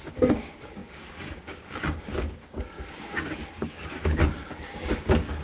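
A microfiber cloth scrubbing and rubbing under the rubber door gasket of a front-load washing machine, with irregular soft knocks and thumps as hands work against the gasket and drum rim. The loudest thumps come near the end.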